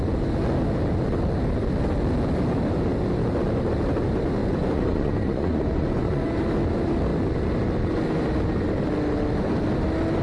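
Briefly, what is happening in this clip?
Sport motorcycle riding at speed, with heavy wind rush on the microphone over the engine's steady note, which rises and falls slightly with the throttle.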